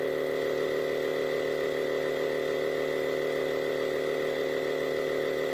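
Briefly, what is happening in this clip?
Sevylor 12V dual-cylinder high-pressure electric air pump running steadily, inflating an inflatable kayak's side tube in its first, high-volume stage. A constant motor hum with a steady high whine over it.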